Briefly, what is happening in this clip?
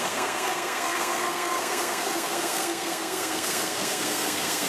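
Keihan 6000-series electric train (set 6012) running along curved track and passing close by, its running noise growing louder as it nears.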